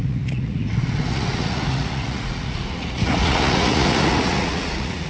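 Small waves breaking on a sandy beach, with a louder rush of surf that swells a little past halfway and fades over about a second and a half. Under it runs a steady low rumble of wind on the microphone.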